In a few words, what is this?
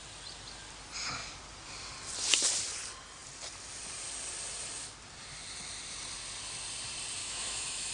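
cricket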